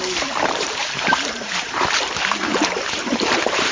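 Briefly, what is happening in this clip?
Feet wading through shallow stream water, a run of small irregular splashes and sloshes.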